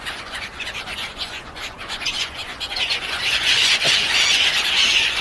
Náplavka, Feeding of gulls and swans - AIR VERSION
Feeding of gulls and swans in freezy sunday afternoon in the bank of Smíchov. (air version)
23 November 2008, 18:20